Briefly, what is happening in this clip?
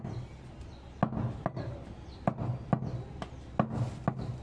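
Cleaver chopping goat meat on a wooden chopping block.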